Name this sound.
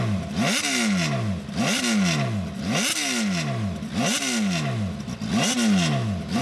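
motorcycle engine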